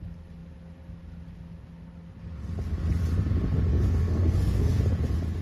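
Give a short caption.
A boat engine runs steadily with wind and water noise.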